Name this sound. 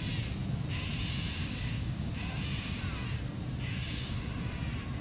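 animal call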